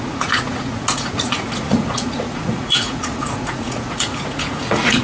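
Close-miked mouth chewing a bite of Flamin' Hot Cheetos–crusted turkey leg with cheese sauce: irregular wet smacks and clicks, the loudest about two and a half seconds in.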